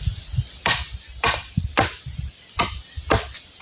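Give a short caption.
Machete chopping into a wooden pole: about a dozen sharp blade strikes on the wood.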